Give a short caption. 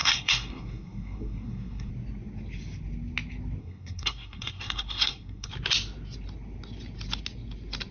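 3D-printed plastic gravity knife fidget toy being flicked, its printed blade sliding and snapping in and out of the handle with sharp plastic clicks. The clicks come in three short groups, a few at a time, with pauses between.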